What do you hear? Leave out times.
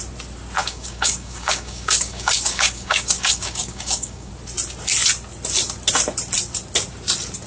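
A metal spoon scraping and knocking against a plastic mixing bowl while stirring a stiff mix of flour, butter and egg for cake batter.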